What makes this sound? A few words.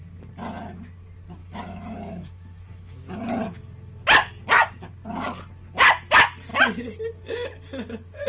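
dog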